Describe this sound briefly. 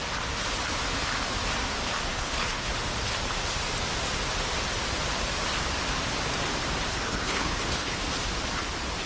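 Waterfall rushing: a steady, even wash of falling water.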